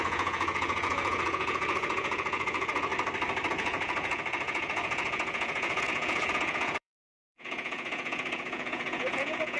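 Swaraj 744 FE tractor's three-cylinder diesel engine running steadily with a loud, fast, even rattle from the tractor and its chain trencher attachment. The sound drops out completely for about half a second around seven seconds in, then carries on.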